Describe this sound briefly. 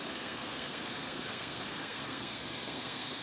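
Milling machine cutting a metal block with an end mill: a steady, loud, high-pitched cutting whine over the spindle running.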